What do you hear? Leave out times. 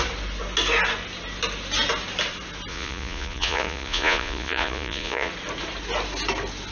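Metal spoon scraping and clinking against a frying pan in irregular strokes, stirring chicken pieces in their sauce over a faint sizzle.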